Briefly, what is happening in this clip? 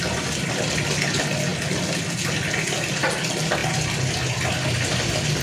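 Cats lapping milk and eating from plastic dishes, a steady wet lapping sound.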